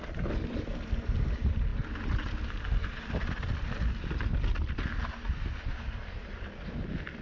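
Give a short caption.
Mountain bike ridden fast down a dirt and rock singletrack: wind buffeting the microphone over tyre noise on dirt, with frequent small knocks and clatters from the bike on the rough ground.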